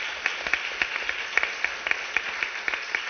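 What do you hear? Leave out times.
Audience applauding.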